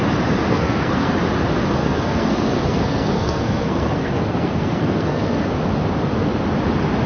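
Steady rushing of river rapids over rocks, an even wash of water noise.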